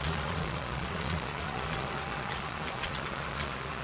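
A low, steady engine rumble under a hiss of background noise, easing off slightly.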